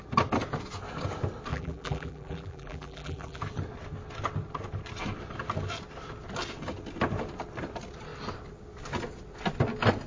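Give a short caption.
Scattered plastic clicks, taps and knocks as hands handle and refit the plastic damper control cover parts inside a Jenn-Air refrigerator, over a steady low hum.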